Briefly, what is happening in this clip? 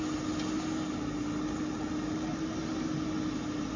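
JCB 3DX backhoe loader's diesel engine running steadily under load while its backhoe arm digs, with a constant droning hum that wavers only slightly in pitch.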